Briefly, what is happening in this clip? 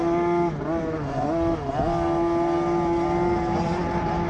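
KTM 50 SX youth motocross bike's small two-stroke single-cylinder engine revving up and down repeatedly as the throttle is opened and shut.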